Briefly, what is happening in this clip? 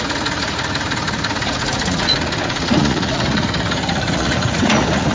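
Sonalika tractor's diesel engine running steadily.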